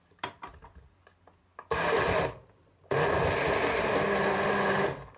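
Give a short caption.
Frozen strawberry pieces click and knock as they drop into a plastic blender bottle.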